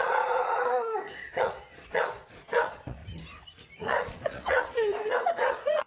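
A dog barking at a zombie-baby doll: one long call, then a few short barks, then longer calls that waver in pitch near the end.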